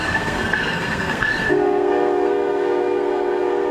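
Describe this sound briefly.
Norfolk Southern GE Dash 9-40CW diesel locomotive running at speed alongside, a steady engine and wheel noise with a high whine and a faint even ticking.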